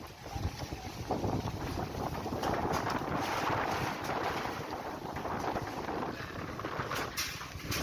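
Strong dust-storm wind gusting hard and buffeting the microphone, swelling about half a second in and staying loud, with a few sharp knocks near the end.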